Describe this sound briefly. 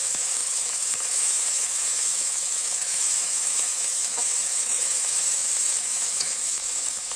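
Garlic and ginger paste frying in hot oil in a metal kadai, a steady sizzle, while a metal spatula stirs and scrapes through it.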